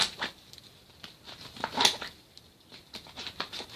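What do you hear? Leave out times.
Plastic pens and pencils clicking against each other and rustling against a fabric binder as they are slid back into its pen loops one after another: a scatter of sharp clicks and short fabric rustles.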